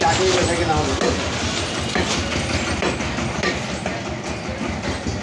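Cleaver chopping goat meat on a wooden log chopping block: a series of sharp chops, roughly one a second.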